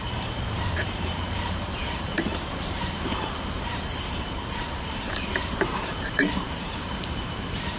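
Steady, high-pitched chorus of insects, typical of crickets or cicadas in tropical forest, with a few sharp clicks, the loudest about six seconds in.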